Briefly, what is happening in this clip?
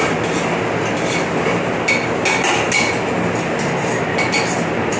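Metal stirring utensil clinking and scraping against a small stainless steel saucepan while a cheese and flour sauce is stirred on an induction hob.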